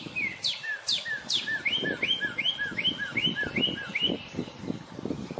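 Northern cardinal singing: a few loud down-slurred whistles, then a quick run of about nine repeated two-part notes, about four a second, that stops a little after four seconds in. A low rustling noise runs beneath.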